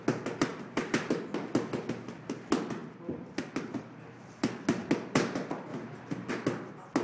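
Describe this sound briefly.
Boxing gloves smacking focus mitts in a fast mitt-work drill.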